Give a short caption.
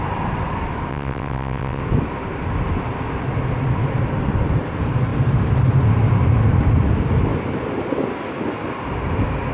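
Airbus A320's twin jet engines at takeoff thrust: a steady roar with a deep rumble that swells and ebbs as the airliner lifts off and climbs away.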